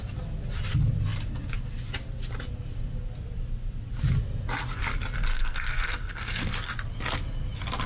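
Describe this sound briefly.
Clear plastic parts bag crinkling and rustling as it is handled and opened.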